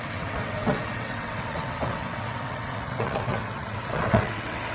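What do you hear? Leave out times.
Komatsu hydraulic excavator's diesel engine running steadily while working through brush, with scattered sharp cracks and knocks now and then and a high, wavering whine above the engine.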